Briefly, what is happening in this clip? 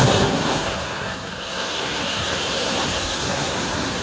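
Small sea waves breaking and washing up a pebble beach.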